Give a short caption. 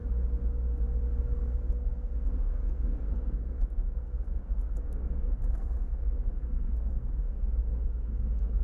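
Daihatsu Copen driving at a steady cruise: a loud, steady low rumble of road and wind noise under an engine drone that holds a nearly constant pitch.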